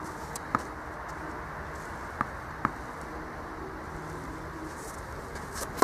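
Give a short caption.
Tennis serve practice on a clay court: sharp single pops of racket strings hitting the ball and of the ball bouncing, about six in all.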